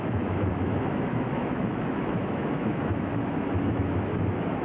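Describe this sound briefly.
Steady rushing of whitewater rapids pouring down steep granite slabs.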